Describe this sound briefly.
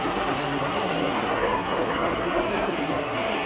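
Jet aircraft engines running in a steady roar that slowly fades.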